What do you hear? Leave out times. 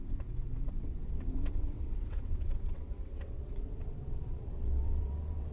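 Toyota Rush driving on a rough, unlit village road, heard from inside the cabin: a heavy, steady low rumble of engine and tyres.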